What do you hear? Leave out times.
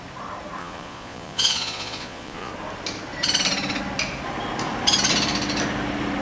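Black-rumped flameback (lesser golden-backed woodpecker) calling.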